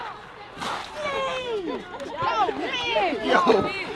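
Group of young football players shouting and whooping excitedly, several high voices overlapping and getting louder, with laughter near the end.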